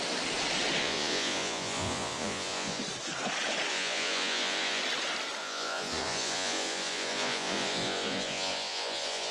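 Sea surf washing against a rocky shore, swelling and easing every few seconds, with wind buffeting the microphone.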